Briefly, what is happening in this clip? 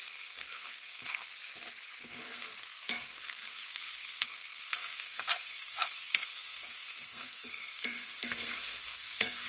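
Fresh-cut corn kernels sizzling in a pot while a metal spoon stirs them, with frequent sharp clicks and scrapes of the spoon against the pot.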